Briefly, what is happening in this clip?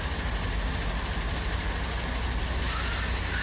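Heavy diesel engines rumbling steadily at low revs.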